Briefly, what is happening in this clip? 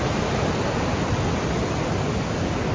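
Class 6 whitewater rapids of the Niagara River rushing close by: a steady, unbroken rush of churning water.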